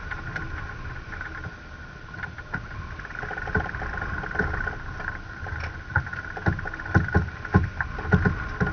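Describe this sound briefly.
Wind and water rushing past a sailboat's hull under sail, with a faint steady high hum.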